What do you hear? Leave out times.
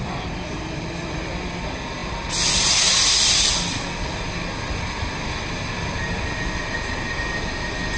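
Stockholm metro train running, with three short bursts of compressed-air hiss over its rumble.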